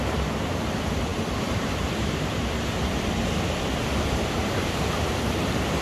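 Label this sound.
ocean waves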